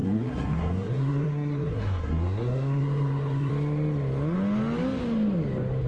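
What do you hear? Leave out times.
Yamaha snowmobile engine under riding throttle. It revs up and drops back many times.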